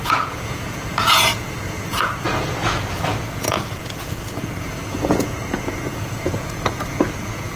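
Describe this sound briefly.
Chef's knife chopping red bell pepper on a plastic cutting board.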